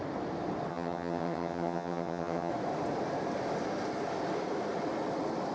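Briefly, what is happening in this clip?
Class 92 electric locomotive hauling an intermodal container freight train past at speed.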